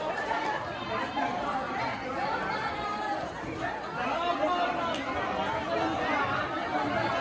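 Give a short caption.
Crowd chatter: many people talking over one another at once, at a steady level throughout.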